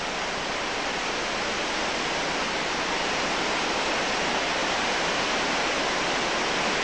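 Steady, unbroken rush of a waterfall's falling water.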